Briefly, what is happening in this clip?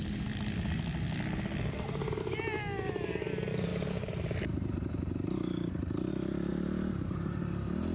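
2006 Honda CRF250R four-stroke single-cylinder dirt bike engine revving up and down repeatedly as it is ridden hard around a motocross track, heard from a helmet camera.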